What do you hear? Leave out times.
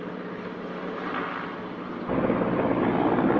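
Firefighting helicopter.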